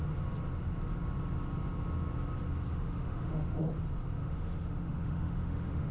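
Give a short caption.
New Flyer D40LFR diesel bus running steadily at speed: a constant low engine and drivetrain drone with road noise, heard from inside the bus.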